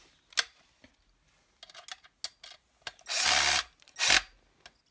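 Metabo 12 V cordless drill-driver driving the dust shroud's retaining screw tight: a sharp click about half a second in, then the motor runs for nearly a second and gives one short second burst.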